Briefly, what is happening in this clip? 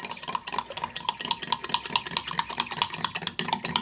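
Metal teaspoon beating egg yolk and sugar by hand in a small ceramic cup: a few separate clinks of the spoon against the cup.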